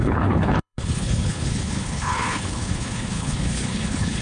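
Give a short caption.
Motorcycle engine running steadily while riding slowly over a muddy, rutted dirt road.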